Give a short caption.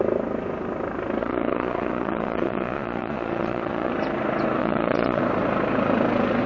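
Airbus Helicopters EC145T2 (BK117D-2) twin-turbine helicopter in flight.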